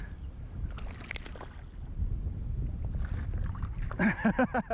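Low wind rumble on the microphone and water sloshing around a kayak, with a man's short wordless cry about four seconds in.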